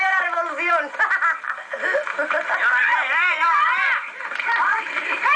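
Voices calling out in Spanish throughout, the words not made out, played through a television's speaker.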